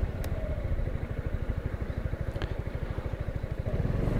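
Piaggio MP3 400 HPE scooter's single-cylinder engine idling with an even, rapid pulsing beat, picking up revs near the end.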